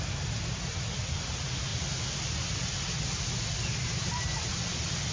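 Steady outdoor background noise: an even hiss over a low rumble, with a faint short falling whistle about three and a half seconds in.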